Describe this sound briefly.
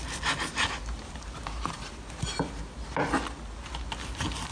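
Chef's knife cutting pork spare ribs on a bamboo cutting board: faint scraping and rubbing of blade and meat, with a few sharp knocks of the knife on the board.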